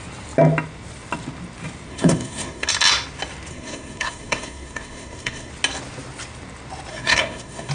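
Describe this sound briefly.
Metal clinks and knocks as the aluminium intake manifold and hand tools are handled during refitting onto the engine.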